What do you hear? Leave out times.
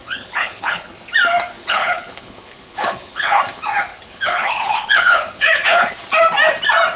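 Beagles baying while running a rabbit.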